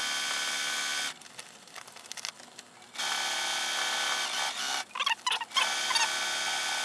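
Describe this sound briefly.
Electric sewing machine stitching appliqué, its motor whining steadily in runs that stop and restart several times as the fabric is pivoted around curves.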